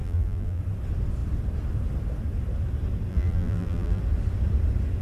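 Double-stack intermodal freight cars rolling slowly past on the rails, a steady low rumble with no break.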